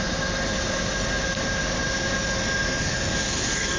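Steady hum of a diesel locomotive engine idling, with a faint constant whine over it.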